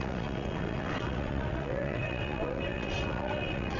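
A metal ladle stirring gravy in a wok over a running gas burner, with a sharp clank of ladle on the wok about a second in and a few lighter scrapes. Steady street noise of traffic and distant voices sits under it.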